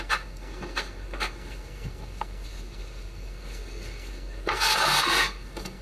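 Paper towel damp with lacquer thinner rubbing over a stainless steel wheel cover, wiping fresh black trim paint off the raised ribs, with light clicks and scrapes. About four and a half seconds in, a loud noise lasts about a second.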